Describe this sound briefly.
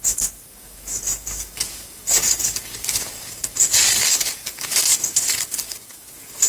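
Badger chewing apples: faint, irregular crisp crunches and rustles in uneven clusters.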